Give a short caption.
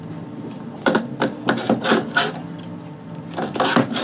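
Hard plastic airtight food containers being handled on a pantry shelf: scattered taps, clicks and light rustles as the containers are moved and labels are pressed onto them.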